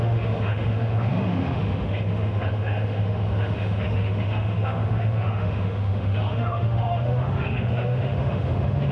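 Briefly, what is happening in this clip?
Two Outlaw 10.5 drag cars' big V8 engines running at the starting line.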